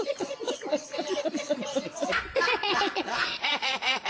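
Laughter: a quick run of short 'ha-ha' syllables, growing louder about halfway through.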